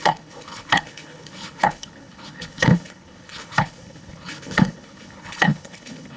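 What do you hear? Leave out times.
Knife chopping through melon slices onto a wooden chopping block.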